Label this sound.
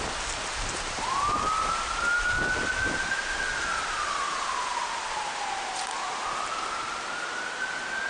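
siren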